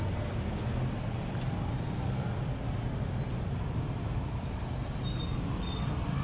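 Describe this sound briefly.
Slow-moving street traffic of cars and small motorcycles, engines running close by with a steady low hum.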